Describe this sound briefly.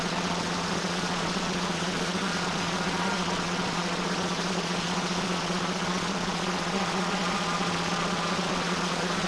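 Dense, steady wall of noise from hundreds of sped-up video soundtracks playing on top of one another, blended into a jet-engine-like roar with a loud steady hum.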